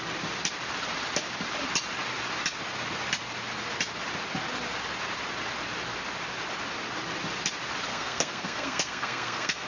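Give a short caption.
Chickens clucking in the background.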